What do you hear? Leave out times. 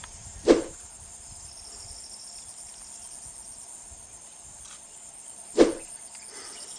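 Steady high-pitched insect chorus of wild scrubland, with a few faint curving calls like distant birds.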